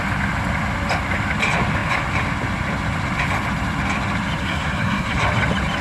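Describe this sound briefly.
Diesel engines of a Kobelco SK200 excavator and a loaded log truck running steadily, with several sharp knocks of timber logs striking the load as the excavator works.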